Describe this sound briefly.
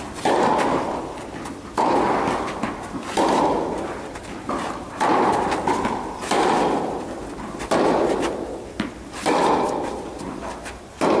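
A tennis rally on an indoor court.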